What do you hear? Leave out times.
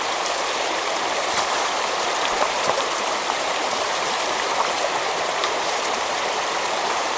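Shallow river rushing over a cobble and gravel bed, a steady wash of running water.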